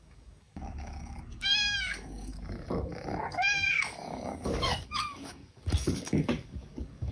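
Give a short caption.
Domestic cat meowing.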